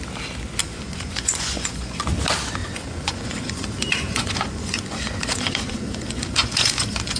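Hands fitting a battery charger lead and plastic connector on a motorcycle frame: scattered light clicks and rattles, with a few sharper clicks near the end.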